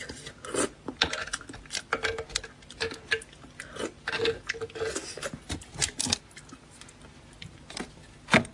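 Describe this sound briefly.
Metal spoon scraping and clicking against roasted beef marrow bones as the marrow is scooped out, a run of irregular sharp clicks.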